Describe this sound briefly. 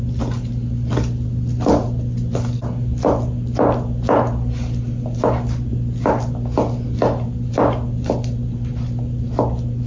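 Chef's knife chopping cooked chicken on a plastic cutting board.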